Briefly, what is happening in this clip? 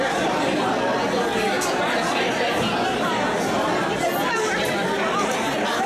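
Crowd chatter: many people talking at once, a steady babble of overlapping voices with no single voice standing out.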